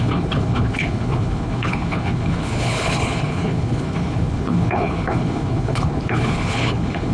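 Close-miked eating sounds: chewing and wet mouth clicks, with a few sharp clicks as a wooden spoon scoops food against a ceramic bowl.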